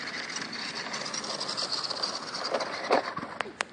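A Traxxas 1/16 Slash 4x4 RC truck's electric motor and drivetrain whining steadily as it drives over gravel and dirt, with the tyres crunching on the grit. A knock about three seconds in and two sharp clicks near the end.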